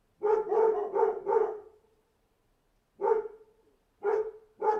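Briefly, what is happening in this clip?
A pack of dogs barking in repeated bouts of quick barks with short quiet gaps between, the barks running together in the longer bouts, as dogs do when alerting at knocks on a door.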